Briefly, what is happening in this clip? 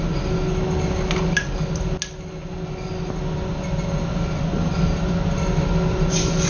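Steady mechanical hum of the HVAC unit's running refrigeration circuit, its compressor and blower.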